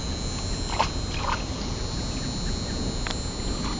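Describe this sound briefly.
Dog in a shallow plastic tub of water.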